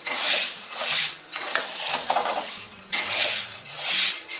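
A flat spatula stirring and scraping skinned urad dal (whole black gram) as it roasts in a nonstick pan. The hard grains rattle and swish against the pan in sweeps about once a second.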